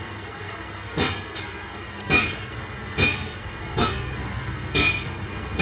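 A series of about six short clicks, roughly one a second, as an iPhone 4 is handled and brought from its lock screen to the passcode screen, over a steady low hum.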